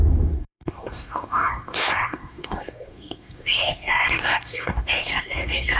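A low sound from the intro cuts off abruptly under a second in. Then comes near silence with faint, breathy, whisper-like sounds and a few soft clicks close to the microphone.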